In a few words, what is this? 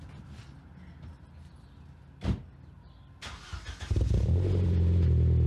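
car engine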